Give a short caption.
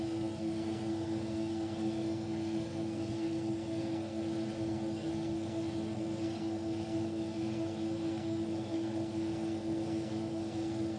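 Beko WTK104121W washing machine spinning its empty drum at a steady fast speed in an intermediate spin of the drum-clean program. The motor gives a steady, unchanging whine over the drum's running noise.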